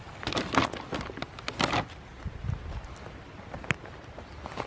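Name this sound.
paper bag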